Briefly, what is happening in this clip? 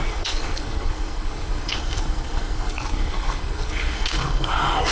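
A man chewing and biting food close to the microphone.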